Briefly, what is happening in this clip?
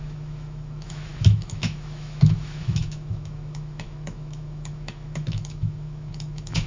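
Irregular, scattered clicks from a computer mouse and keyboard, about a dozen over the stretch, over a steady low hum.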